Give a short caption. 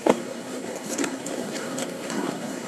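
A person chewing a mouthful of rice, fried chicken and fried noodles eaten by hand, close to a clip-on microphone, with many short wet smacks and clicks from the mouth and fingers.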